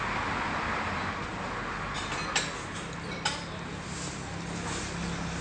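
Noodle soup being eaten with chopsticks: two sharp clinks against the ceramic bowl about two and a half and three and a half seconds in, then the noodles being slurped. Steady road traffic runs underneath.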